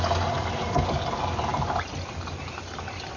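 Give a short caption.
Lemon-sugar water poured from a tilted pot through a plastic strainer into a bowl.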